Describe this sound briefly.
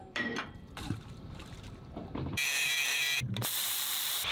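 Plasma cutter cutting a round lightening hole in a metal plate.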